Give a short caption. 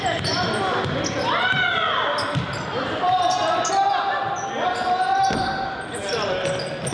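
Basketball game sounds in a large gym: the ball dribbled on the hardwood court, sneakers squeaking, and players and spectators shouting.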